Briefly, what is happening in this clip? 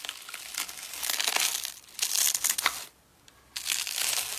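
Hands squeezing and poking slime.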